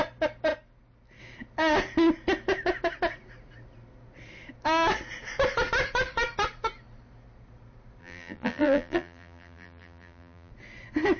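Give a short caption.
A woman laughing hard in repeated bouts of quick "ha-ha-ha" pulses, with breaths between the bouts.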